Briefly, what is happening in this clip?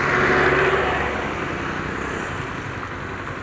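Slow motorcycle and tricycle traffic heard from a motorcycle riding at low speed: a steady blend of small engines and road noise.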